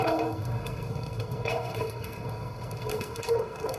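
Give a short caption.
Split firewood dropped into a stone tandoor's wood fire.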